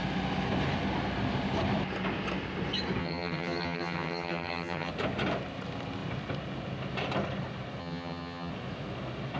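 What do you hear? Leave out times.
Kobelco SK200 hydraulic crawler excavator's diesel engine running steadily at work, with scattered sharp clanks and knocks from the machine as it moves debris.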